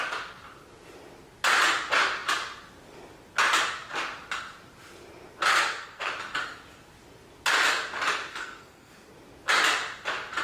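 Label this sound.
dumbbell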